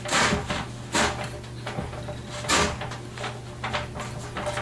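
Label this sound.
mirror cell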